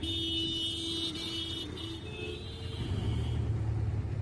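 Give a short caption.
Road traffic heard from inside a moving taxi: steady engine and road rumble, with vehicle horns honking.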